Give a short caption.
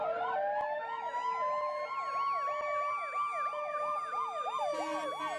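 Several ambulance sirens sounding together.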